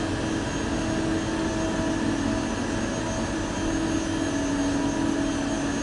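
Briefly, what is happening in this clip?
Traub TNA480 CNC lathe running: a steady machine hum with a constant low tone and a fainter higher one over an even whir.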